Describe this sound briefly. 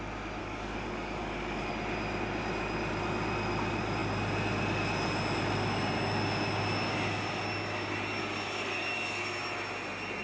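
An InterCity train of Mk3 coaches running past along the platform line. First comes a steady hum with a faint whine rising slightly in pitch as the leading vehicle goes by.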